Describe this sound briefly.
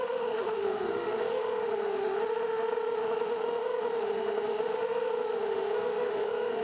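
Motors and propellers of an FPV racing quadcopter, heard from on board, whining steadily with the pitch rising and falling as the throttle changes.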